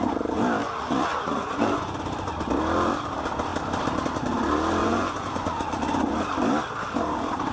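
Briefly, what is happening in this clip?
KTM EXC two-stroke enduro engine, heard from on board, revving up and down over and over as the throttle is opened and closed, with brief drops in loudness between pulls.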